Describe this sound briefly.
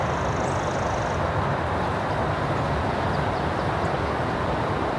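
Steady background noise: an even hiss over a low rumble, with no distinct events.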